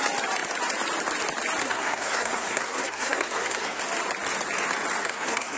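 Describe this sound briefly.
Audience applauding.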